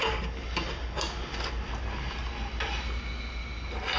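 A handful of sharp, irregularly spaced metal clicks and taps as hands work a tool at the upright crankshaft of a Briggs & Stratton engine torn down on the bench.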